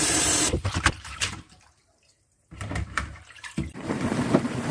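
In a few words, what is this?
water tap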